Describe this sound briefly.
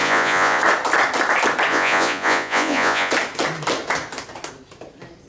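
Audience applauding.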